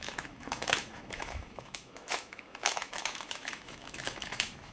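Brittle, 27-year-old wrapper of a Star Wars CCG A New Hope booster pack crinkling in the hands as it is worked open, a run of irregular sharp crackles.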